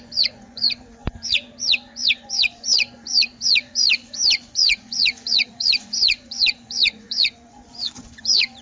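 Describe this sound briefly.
Oriental magpie-robin nestlings begging.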